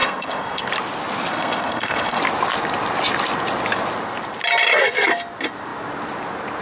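Metal tongs clicking and scraping against an aluminium stockpot while turning ox-knee soup and kimchi in the broth, over a steady hiss, with a louder metallic clatter about four seconds in.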